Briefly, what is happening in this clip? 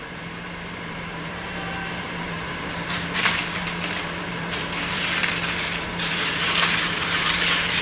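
A sheet of paper being slowly torn apart by hand: a long, crackling rip with paper rustling.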